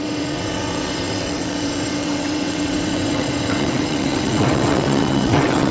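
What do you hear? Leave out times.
Roll forming machine running steadily as it forms a blue rib-type roofing sheet.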